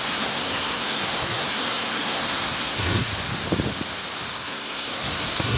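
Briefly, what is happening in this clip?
Tall waterfall's steady rush of water pouring down and splashing onto a rock face.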